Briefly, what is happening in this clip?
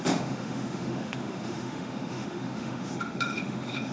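Chopsticks clicking and scraping against a pan and a ceramic bowl as a stir-fry is pushed out of the pan, a handful of sharp clinks spread out over a steady low hum.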